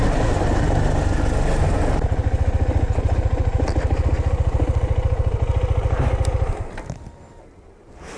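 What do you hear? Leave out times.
KTM Duke 390's single-cylinder engine running steadily.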